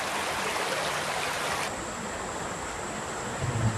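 Shallow river water running over rocks: a steady, faint rush of flowing water that becomes a little quieter about two seconds in.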